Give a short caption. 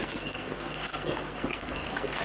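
Two people eating whole roast chickens with their hands: close-up wet chewing and lip-smacking, with many small clicks and crackles as meat and skin are torn off the bird.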